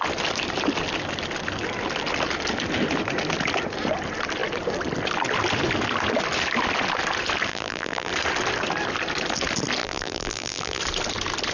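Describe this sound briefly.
Mute swans feeding in shallow water at the edge of a river, their bills dabbling and splashing as they pick up grain, a steady run of many small wet clicks and splashes.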